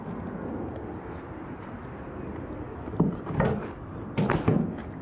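Pickup truck tailgate being unlatched and let down, heard as a few metallic clunks about three and a half and four and a half seconds in.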